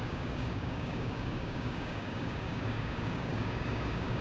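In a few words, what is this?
ratchet wrench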